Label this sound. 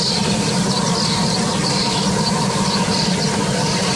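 bird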